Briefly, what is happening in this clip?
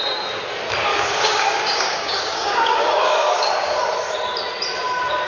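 Basketball game in a gymnasium.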